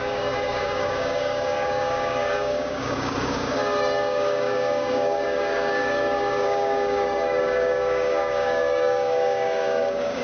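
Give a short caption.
Norfolk Southern diesel locomotive's air horn sounding a chord of several notes over the rumble of a passing freight train.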